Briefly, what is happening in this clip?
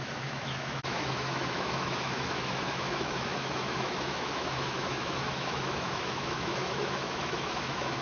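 Steady rush of running river water.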